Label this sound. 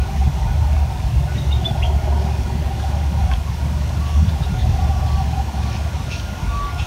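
bird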